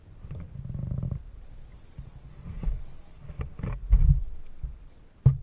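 Low thumps and knocks from a kayak hull as it is paddled. A rumble comes about half a second in, then a run of short knocks in the second half, the loudest about three and a half seconds in and a sharp one near the end.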